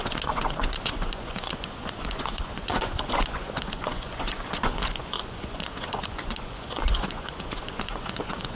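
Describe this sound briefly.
Mountain bike rolling over a rocky single-track trail: a steady run of irregular clicks and rattles from the tyres on loose stones and the bike's parts shaking.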